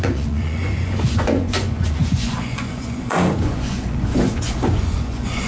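A toilet cubicle door being unlatched and pushed open by its lever handle: a few light clicks and knocks, with one sharper knock a little past the middle.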